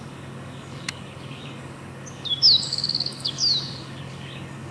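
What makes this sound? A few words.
bird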